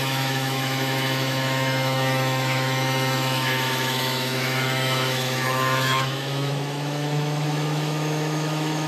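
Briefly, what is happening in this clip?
A few quiet clicks from quick-grip bar clamps being tightened.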